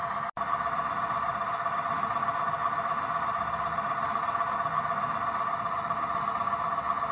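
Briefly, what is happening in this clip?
Diesel engine sound from the sound decoder of a Roco HO-scale model of the SBB Beilhack snow blower, played through the model's small loudspeaker: a steady running sound with little bass.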